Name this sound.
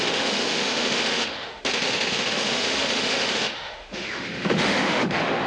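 machine gun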